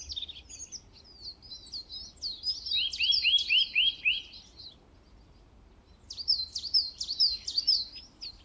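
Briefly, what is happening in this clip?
Songbirds singing.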